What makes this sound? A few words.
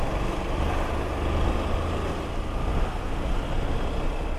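vehicle horn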